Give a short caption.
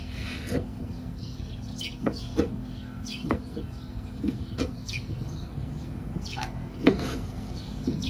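Kitchen knife cutting food on a plastic cutting board: irregular soft taps and clicks, over a steady low hum.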